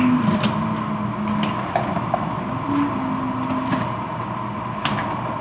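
Light scattered clicks and taps of kitchen handling, the loudest about half a second in, over a faint low hum that steps between a few pitches.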